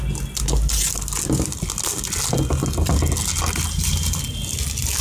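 Clear plastic seal film being torn and peeled off a smartphone's cardboard box, with many small irregular crackles.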